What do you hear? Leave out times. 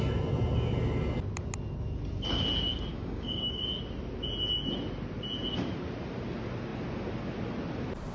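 Inside a rapidKL commuter train running on its line: a steady rumble of wheels and rail noise.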